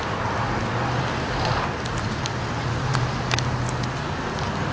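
Outdoor ambience: a steady low rumble under a light hiss, with scattered faint ticks.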